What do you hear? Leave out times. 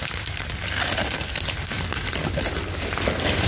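Dry brush and fallen leaves rustling, with twigs snapping in quick irregular clicks, as someone pushes through a thicket.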